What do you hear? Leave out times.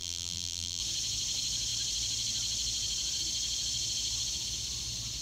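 Insects droning.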